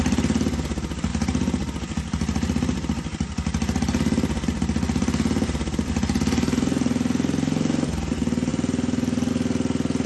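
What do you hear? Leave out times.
Small carbureted engine with a homemade draw-through turbocharger running.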